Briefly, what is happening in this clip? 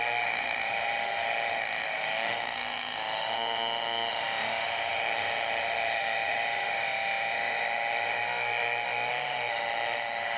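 Stihl 070 two-stroke chainsaw idling briefly.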